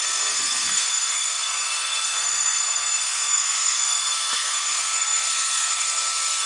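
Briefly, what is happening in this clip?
Electric heat gun blowing hot air over a freshly stained wooden gunstock to dry the stain.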